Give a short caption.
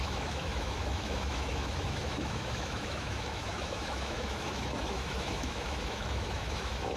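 Shallow creek water rushing steadily over a sandstone rock shelf.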